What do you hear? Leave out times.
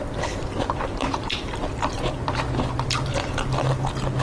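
A person chewing and biting mouthfuls of tam sua salad with rice noodles and fresh vegetables, with many small irregular crunches and wet clicks.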